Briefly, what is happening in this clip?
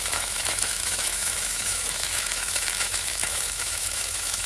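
Sausage and rice frying in hot grease in a pot: a steady sizzle full of fine crackles, with a silicone spatula stirring through it.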